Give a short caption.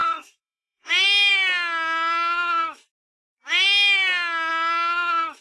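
A recorded domestic cat meow from a sound app, played over and over.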